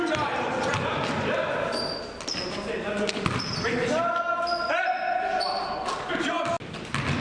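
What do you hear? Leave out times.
A basketball game in a large gym.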